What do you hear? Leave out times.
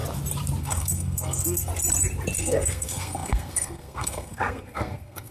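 Dogs playing together, giving short yips and whimpers.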